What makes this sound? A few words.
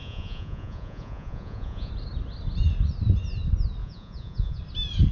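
songbird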